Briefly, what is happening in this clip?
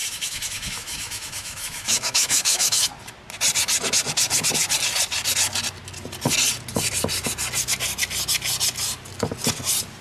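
Hand sanding, rapid back-and-forth rasping strokes that come in spells, stopping and starting.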